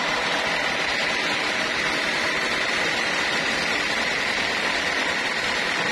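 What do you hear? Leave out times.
Large sawmill band saw running steadily with a high whine over a hiss, its blade sawing teak into boat boards.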